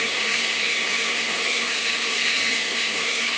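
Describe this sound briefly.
Countertop blender running on its lowest speed, pureeing tomato, garlic and water for gazpacho.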